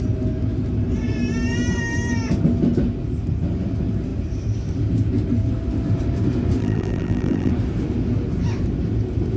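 Paris Métro line 9 train (MF01 stock) running, heard from inside the car: a steady low rumble with a faint motor whine slowly rising in pitch. About one and a half seconds in, a high, wavering tone sounds for just over a second.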